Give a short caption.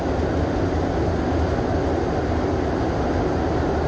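Montreal Metro Blue Line train of rubber-tyred MR-73 cars running at steady speed through a tunnel, heard from inside the car: a constant, even rumble of tyres and traction motors.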